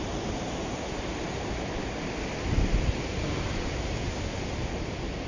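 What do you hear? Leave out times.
Steady rush of churning water released below a dam, with wind buffeting the microphone in a few low gusts.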